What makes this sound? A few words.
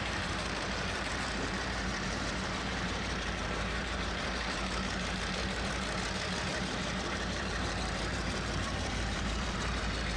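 diesel locomotive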